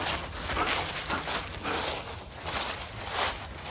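Footsteps through dry fallen leaves on grass: an uneven run of rustling steps, roughly two a second.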